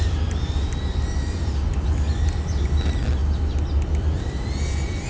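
Small FPV quadcopter with 1105 motors, a BetaFPV 85X whoop, flying. Its motors and propellers whine faintly, sliding up and down in pitch as the throttle changes, with a rising whine about four seconds in. Heavy wind rumble on the microphone sits under it.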